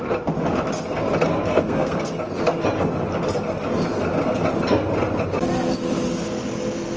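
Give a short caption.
Flywheel-driven mechanical power press running, with a rapid clatter of strikes as it punches stainless steel latch parts.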